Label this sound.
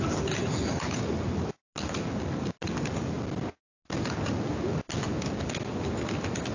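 computer keyboard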